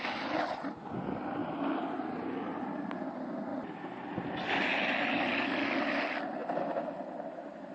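Longboard wheels rolling fast on rough asphalt, with the wheels sliding sideways over the road surface. The loudest slide comes about four and a half seconds in and lasts nearly two seconds.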